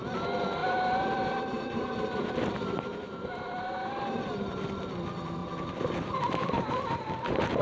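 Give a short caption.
Homemade electric bike's brushless motor, driven by a Hobbywing Platinum 200A speed controller, whining as the bike is ridden.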